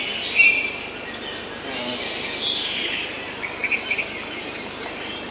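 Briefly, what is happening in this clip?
Songbirds singing and chirping over a soft, steady outdoor hiss.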